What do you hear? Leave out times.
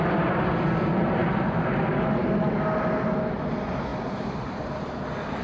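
Boeing 777-300 twin turbofan engines at climb power.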